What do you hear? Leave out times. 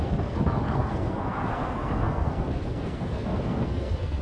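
Wind buffeting the microphone aboard an Impulse 26 sailboat under way, over the rush of water along the hull.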